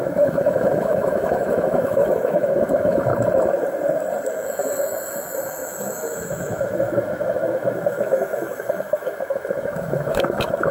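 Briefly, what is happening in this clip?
Muffled underwater noise picked up through an action camera's waterproof housing while scuba diving.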